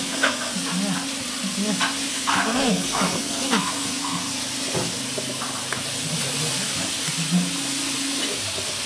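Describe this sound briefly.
Steady hiss with scattered soft crackles and rustles as a kitten is touched and squirms on a wicker chair seat, under a steady low hum.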